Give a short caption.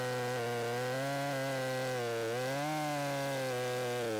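Large two-stroke chainsaw with a 36-inch bar running under load in a long cut through a big log, bogging as the operator leans on it, its pitch dipping and recovering.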